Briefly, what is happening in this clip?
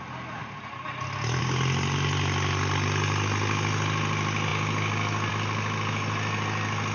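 Sonalika tractor's diesel engine running under load with a trolley heaped with earth.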